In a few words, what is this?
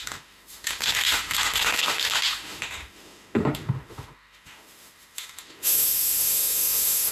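newspaper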